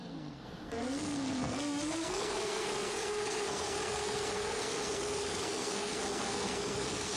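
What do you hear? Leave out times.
An SUV engine revving up and down again and again, its pitch rising and falling.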